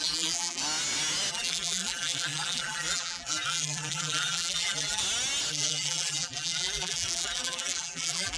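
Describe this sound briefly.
Small two-stroke engines of radio-controlled off-road buggies revving hard as they race over sand, the pitch climbing and falling again and again.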